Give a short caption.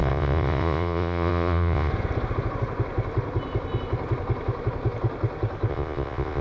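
Motorcycle engine running at low revs on a rough dirt trail, its separate firing pulses clearly heard.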